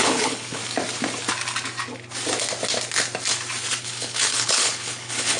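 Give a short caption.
Plastic bubble wrap crinkling and rustling as it is pulled and peeled off a cardboard box, with many irregular crackles.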